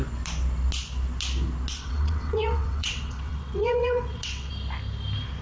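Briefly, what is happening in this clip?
A person snapping their fingers.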